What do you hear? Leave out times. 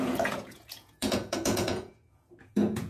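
Metal ladle stirring sambar in an aluminium pot, scraping and clinking against the pot with the liquid sloshing.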